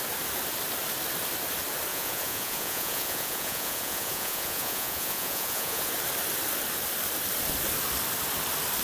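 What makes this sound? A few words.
stream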